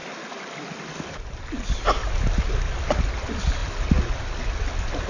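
Shallow mountain stream running over stones, a steady rushing hiss. About a second in, a low rumble joins it and the whole sound grows louder.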